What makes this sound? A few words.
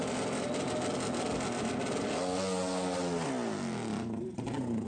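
motorcycle engine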